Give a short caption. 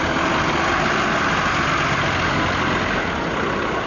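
Iveco Magirus fire truck's diesel engine running as the truck drives slowly past with its siren off.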